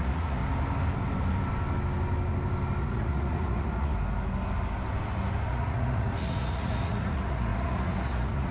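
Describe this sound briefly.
Cab noise of a Class 59 diesel locomotive on the move: its EMD two-stroke V16 engine runs steadily under a low hum, mixed with wheel and rail noise.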